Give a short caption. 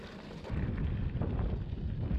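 Wind buffeting a bike-mounted microphone, with the rattles and knocks of a mountain bike riding over rough trail.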